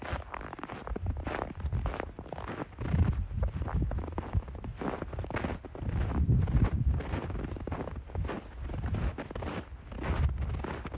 Soundscapes > Nature
snow walking
some footsteps sounds of me in the snow. recorded off my iPhone
cold, crunch, feet, foley, foot, footstep, footsteps, freeze, frost, ice, snow, snowy, step, steps, walk, walking, winter